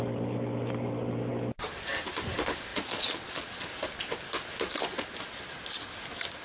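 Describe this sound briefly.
A steady low hum with a few scattered light taps as a cat scampers on carpet.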